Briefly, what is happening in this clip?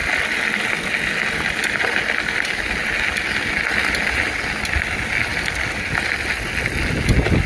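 Bicycle rolling along a trail.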